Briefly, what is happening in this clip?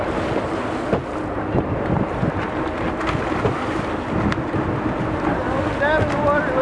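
Steady rush of churning seawater along a boat's hull and wind buffeting the microphone, over a steady hum from the boat's engine.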